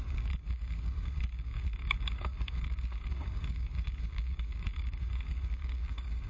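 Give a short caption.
Steady, loud wind rush buffeting the microphone of a bike-mounted camera on a fast road-bike descent.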